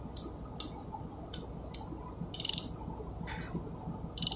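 Ratchet ring spanner clicking in short bursts, roughly every half second, as it is worked back and forth tightening the nuts that draw a starting air valve's piston down level with its body.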